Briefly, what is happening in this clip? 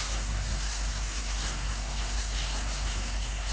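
Steady rushing noise of a firefighting hose jet spraying water, over a low, even engine rumble.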